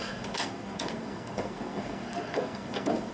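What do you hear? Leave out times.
Phillips screwdriver working the screws of a computer case's metal expansion-slot covers: irregular small metallic clicks and taps as the screws are turned and the thin cover plates handled.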